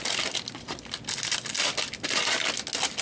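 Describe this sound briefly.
Plastic foil wrappers of 2023 Prizm football card packs being torn open and crinkled while cards are handled, in repeated short irregular bursts.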